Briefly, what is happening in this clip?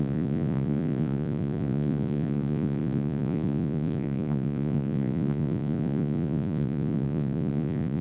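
Steady low rumble of a Boeing 737-800's CFM56 jet engines and airflow, heard from inside the cabin while the airliner rolls along the ground. It holds an even level, with no rising spool-up.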